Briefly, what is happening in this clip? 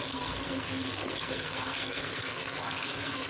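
Chicken karahi masala sizzling and bubbling steadily in oil in a wok while being stirred with a wooden spoon, being fried down (bhuna) at the final stage of cooking.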